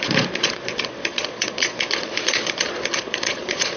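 Irregular light plastic clicks and taps from a small plastic pterodactyl toy being handled, its wings being worked back and forth.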